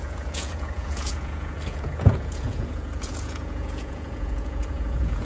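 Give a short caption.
Mazda CX-7 2.2 diesel engine idling with a steady low rumble.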